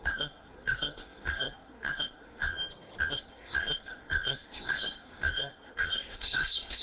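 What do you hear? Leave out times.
Adult male bare-throated bellbird (araponga, the 'ferreiro' or blacksmith bird) calling: short, sharp metallic notes.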